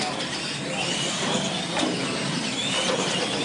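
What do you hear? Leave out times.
Radio-controlled monster trucks racing: their motors and drivetrains whine, rising and falling as they speed up and slow down, with tyre noise on the track. A few sharp knocks come as the trucks hit and land off the ramps.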